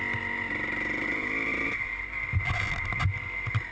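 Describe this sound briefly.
Honda 250 two-stroke off-road engine running steadily as it is ridden, picked up by a helmet-mounted camera along with wind rush.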